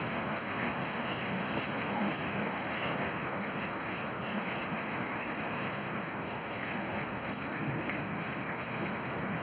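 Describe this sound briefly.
Heavy rain pouring down steadily: a loud, even hiss of rainfall.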